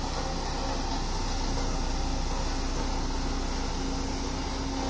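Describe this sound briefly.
LiuGong single-drum road roller's diesel engine running steadily as the roller drives slowly along the road, with a strong low hum.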